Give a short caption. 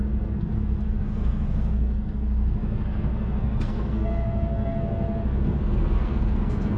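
Semi truck's diesel engine running steadily at low speed while the tractor-trailer is manoeuvred, heard from the cab.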